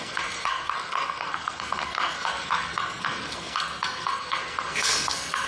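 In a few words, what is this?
spoon and bowl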